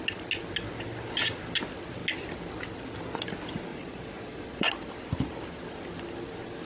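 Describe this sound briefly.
Metal spoon stirring thick, foamy slime mixture in a plastic bowl, giving irregular sticky clicks and squelches as the glue thickens into slime.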